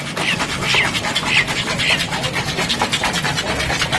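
Shaker bottle being shaken to mix a powdered coffee shake with water: a fast, even rattle that keeps going, with a few short high squeaks in the first half.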